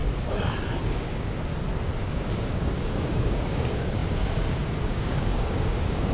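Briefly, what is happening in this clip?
Steady rush of ocean surf breaking against the rocks below, mixed with wind.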